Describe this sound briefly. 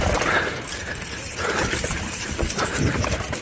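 Mountain bike rolling fast down a dirt singletrack.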